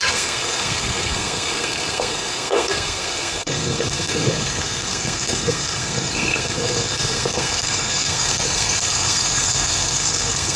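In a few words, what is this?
frying pan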